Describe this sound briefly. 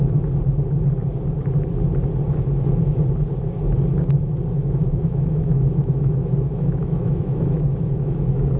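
Steady rumble of wind on the microphone and tyre noise from road bicycles rolling at about 23 mph on asphalt, picked up by a bike-mounted camera.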